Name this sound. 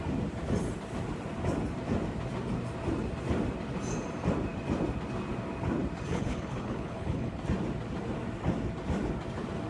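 train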